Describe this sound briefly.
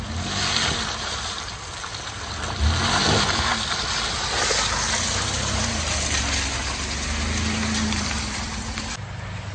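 Chevrolet Colorado pickup's engine revving up and down as the truck drives along a muddy trail, with tyres working through mud and wind on the microphone.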